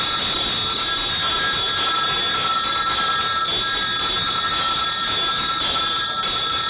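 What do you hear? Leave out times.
Temple bells ringing loudly and without a break, several steady metallic tones sounding together over a dense clatter.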